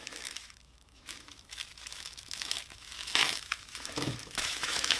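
Plastic bubble wrap crinkling as a wrapped exhaust link pipe is handled. It is quietest about a second in and grows louder and busier over the last two seconds.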